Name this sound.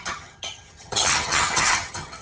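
punching bag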